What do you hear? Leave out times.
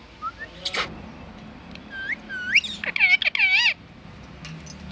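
Rose-ringed parakeet (Indian ringneck) calling.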